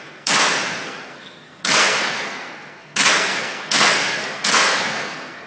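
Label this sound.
rifle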